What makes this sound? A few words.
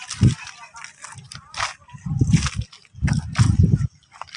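footsteps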